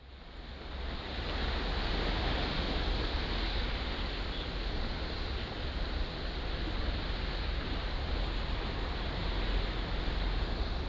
In the temple plaza, Birdsong, Traffic Sound, Sound of the waves